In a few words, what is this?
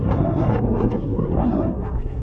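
footsteps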